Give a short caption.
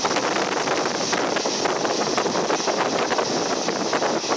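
Wind buffeting the microphone at the open door of a moving passenger train coach, over the coach's steady running noise on the rails.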